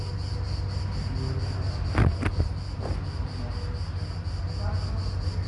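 Insects shrilling steadily in an evenly pulsing high band over a constant low rumble. Two sharp knocks come close together a little past one and a half seconds in.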